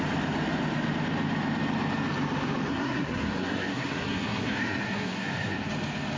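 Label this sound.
train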